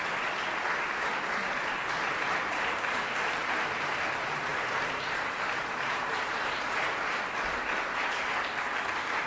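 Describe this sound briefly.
Audience applauding.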